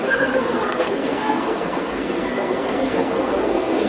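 Steady background hubbub: indistinct distant voices over constant room noise.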